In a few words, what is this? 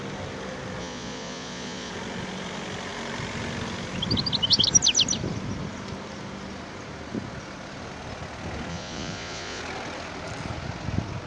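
goldfinch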